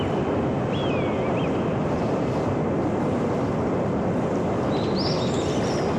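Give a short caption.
Steady rush of wind around a small homemade electric RC airplane in flight.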